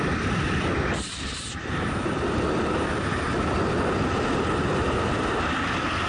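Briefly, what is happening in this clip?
Motorcycle riding along: steady engine and wind noise.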